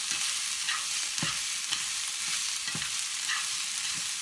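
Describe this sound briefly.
Shrimp fried rice sizzling in oil in a nonstick frying pan while being stirred and tossed with chopsticks.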